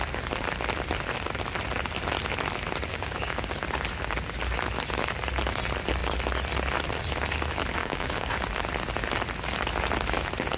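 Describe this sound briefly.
Steady rain falling, with a dense patter of individual drops ticking close by.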